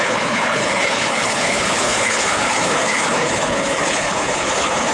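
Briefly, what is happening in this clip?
Jet airliner, an Airbus A320-family twinjet, passing low while landing: a dense engine noise with a thin high whine that slides slightly lower.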